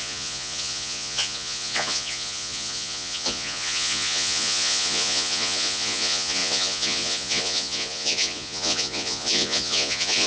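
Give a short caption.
Food frying in a pan, sizzling steadily while a utensil stirs and knocks against the pan in many sharp clicks.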